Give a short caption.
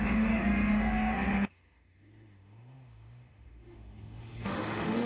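Off-road race buggy engines revving as buggies drive through the desert course.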